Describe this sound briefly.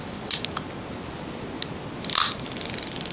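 Edgar Sealey Flocast fixed-spool reel, a badged Young's Ambidex, worked by hand: its bail arm and handle give a light click.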